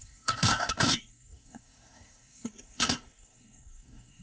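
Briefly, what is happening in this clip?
Water poured from a kettle into metal pots, splashing onto dry rice and later onto yellow split peas. Between the pours comes a run of sharp knocks, and a single loudest knock falls shortly before the last pour.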